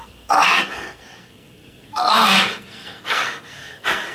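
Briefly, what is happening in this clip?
A man coughing in repeated fits, the first few with a groaning, strained voice and the later ones sharp hacking coughs, with breathing between.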